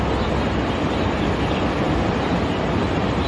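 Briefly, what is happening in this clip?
Wind blowing across the microphone on an exposed hilltop, a steady rushing noise.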